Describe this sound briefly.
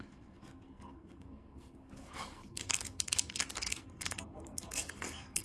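Plastic candy pouch being torn open and crumpled by hand.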